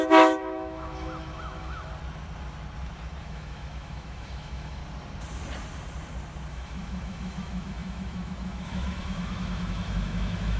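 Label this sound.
diesel train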